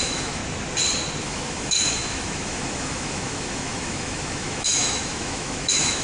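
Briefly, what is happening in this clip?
A metal tool striking the steel multi-piece rim of a large earthmover tire: six sharp clinks that ring briefly, spaced unevenly, the later ones loudest.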